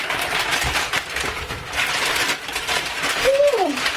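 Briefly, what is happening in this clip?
Plastic bags of frozen food rustling and crinkling as they are handled and packed into a refrigerator's freezer drawer, with a few brief voice sounds.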